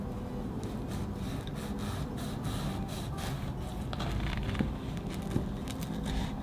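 A knife sawing down through a crisp, crumble-topped choux cream puff. The baked crumble and shell crackle and crunch in irregular little clicks, with a couple of sharper clicks about four and a half seconds in as the blade comes down toward the wooden cutting board.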